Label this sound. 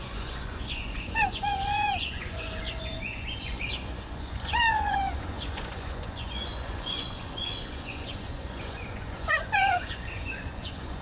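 cat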